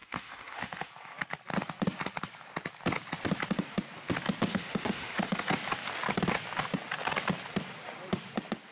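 Finale fireworks racks firing on the ground: a fast, irregular barrage of sharp bangs, several a second, sparse at first, densest through the middle and thinning toward the end.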